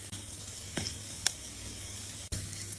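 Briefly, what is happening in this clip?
Food sizzling on a hot grill grate, with frequent small crackles and pops.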